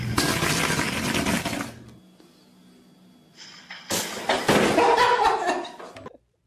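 A loud noisy scuffle in the first two seconds, then a sudden clatter as an ironing board with a cat on it tips over, mixed with laughter; the sound cuts off abruptly near the end.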